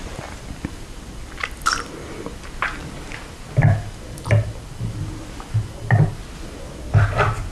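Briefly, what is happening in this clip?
Close-miked ASMR chewing of a piece of Napoleon cake, layered pastry with custard: irregular wet mouth clicks and smacks.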